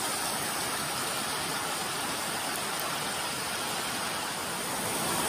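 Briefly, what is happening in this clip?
Mountain creek cascading over rocks.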